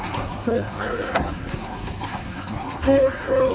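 German giant rabbit chewing a slice of apple with faint crunches. Over it, a bird calls in the background in short held notes, loudest about three seconds in.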